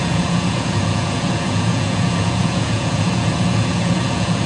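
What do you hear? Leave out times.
Air compressor running steadily, a constant low hum.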